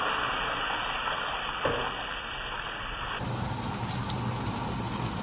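Marinated seer fish steak shallow-frying in hot oil in a pan, a steady sizzle.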